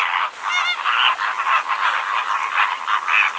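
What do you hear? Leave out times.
Goats bleating, about six separate calls, some rising and falling in pitch.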